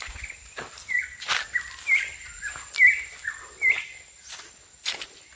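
Footsteps crunching on dry dirt and leaf litter, with a bird calling over them in short, repeated chirps about once a second.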